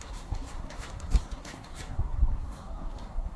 St Ovins Green, Ely - gate percussion
recorded from an upstairs window as neighbour scraped clean an iron gate for re-painting
Cambridgeshire, UK, 21 May 2007, ~15:00